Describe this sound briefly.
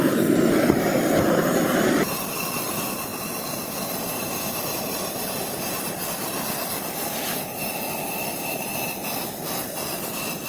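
Handheld gas blowtorch burning with a steady, loud hissing flame as it singes a cow's head.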